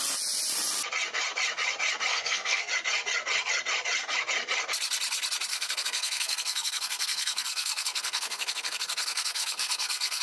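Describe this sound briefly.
Angle grinder with a flap disc grinding along a steel sword blade, running steadily, in a few cut-together stretches. In the later part the sound turns into quick, regular rasping strokes, with a hand file worked along the blade's edge.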